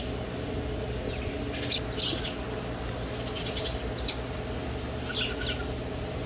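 Small birds chirping in short clusters of quick, high notes, a few times, over a steady low hum.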